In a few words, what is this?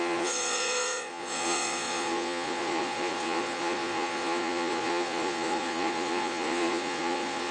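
crankshaft grinder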